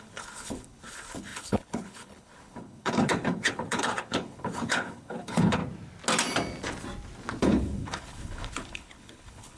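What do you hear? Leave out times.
Irregular knocks, clanks and thunks from a pickup tailgate and a fold-out aluminium tailgate ladder being handled, swung into place and stepped on.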